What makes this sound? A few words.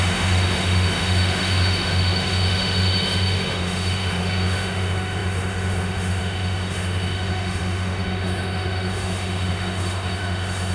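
tractor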